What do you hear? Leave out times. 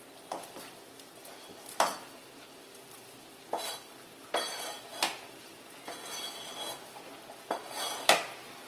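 Cleaver scraping chopped chicken off a plastic cutting board into a stainless steel pot: irregular taps and scrapes, several of them with a short metallic ring.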